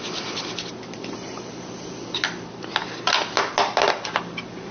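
Ink blending tool scuffing faintly over the edge of a cardstock piece, then a quick series of about six sharp taps and clicks as it is dabbed onto a distress ink pad to pick up more ink.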